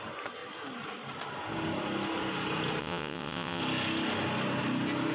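A motor vehicle engine running close by on the street, louder and with a steady low hum from about one and a half seconds in.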